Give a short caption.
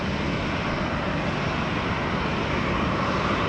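Jet engines of a Boeing 737-800, its two CFM56-7B turbofans, running at taxi power: a steady rushing whine that grows louder as the airliner taxis closer.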